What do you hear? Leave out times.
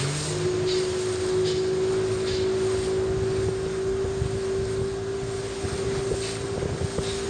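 Yamaha 40 hp two-stroke outboard motor running steadily under way, over the rush of water.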